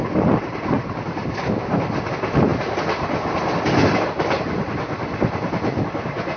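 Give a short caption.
Passenger train coach in motion, heard from its open doorway: a steady running noise with the wheels clattering irregularly over the track.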